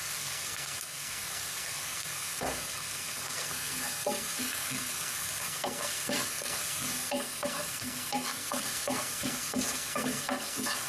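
Chopped onions and coconut slices sizzling in coconut oil in a non-stick frying pan. Partway through, a wooden spatula starts stirring them, knocking and scraping against the pan about once or twice a second.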